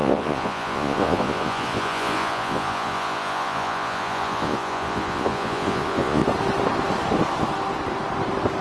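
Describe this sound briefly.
Rail maintenance-of-way equipment, a hi-rail truck and track machines, rolling past on the rails with engines running and steady whining tones coming and going over a clattering noise.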